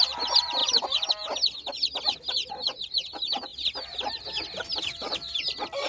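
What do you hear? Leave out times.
Newly hatched chicks peeping nonstop, a dense chorus of short high chirps.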